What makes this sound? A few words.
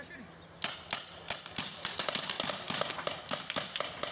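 paintball gun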